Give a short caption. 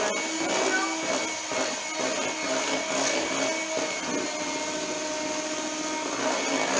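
Electric hand mixer running steadily, its beaters whirring through thick cake batter in a bowl.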